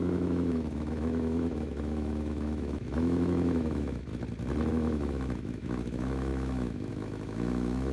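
2023 BMW M1000RR's inline-four engine running through a freshly fitted Akrapovic titanium header and SC Project slip-on exhaust with the catalytic converter removed, being blipped: a series of short throttle blips, the note rising and falling about once a second.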